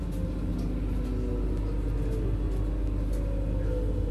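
Berlin U-Bahn H-type train running through a tunnel, heard from inside the passenger car: a steady rumble with a low hum, and scattered faint ticks.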